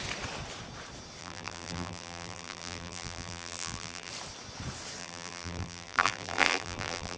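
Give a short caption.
Paintbrushes sweeping and scraping over loose shale fragments and dirt in irregular strokes.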